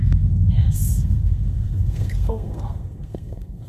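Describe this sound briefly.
Car rumble from the engine and tyres, heard from inside the cabin.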